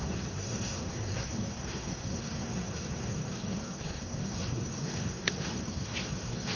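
Steady high-pitched chorus of insects such as crickets or cicadas, with a low rumble underneath. Several short sharp clicks come in the second half, one much louder than the rest.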